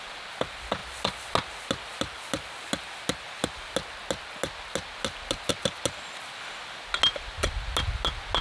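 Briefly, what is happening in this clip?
Hand hammer striking hot mild steel on a small stump-mounted anvil while a belt buckle is forged.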